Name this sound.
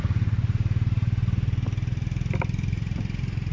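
vehicle engine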